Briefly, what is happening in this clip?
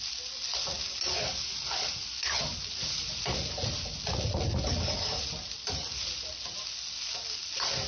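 Metal ladle scraping and clacking irregularly against a metal wok as fried rice is stirred and tossed, over a steady sizzle of the rice frying in oil.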